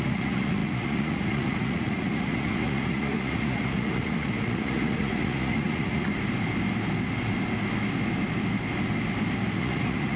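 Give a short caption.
Boeing 777-300ER's GE90 turbofan engines running at low power while the airliner taxis, heard inside the cabin: a steady rumble with a thin, high, steady whine over it.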